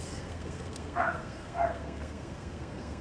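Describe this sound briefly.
Dog barking in two short bursts.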